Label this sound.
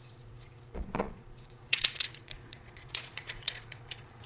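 transmission gears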